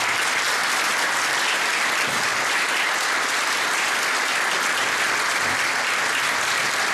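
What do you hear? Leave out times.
Audience applauding.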